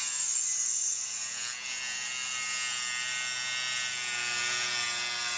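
Proxxon FBS 240/E mini drill spinning a small cutting disc at high speed as it cuts into a piece of plastic: a steady high-pitched whine over a buzz of motor tones.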